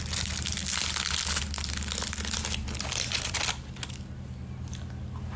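Crinkling and crackling of a wrapper or packet being handled and worked open, dense for almost four seconds and then much fainter.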